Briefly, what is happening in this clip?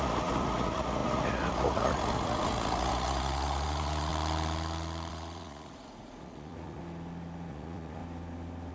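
Rushing wind and runway rumble at the main wheel of a Piper Warrior rolling out after landing.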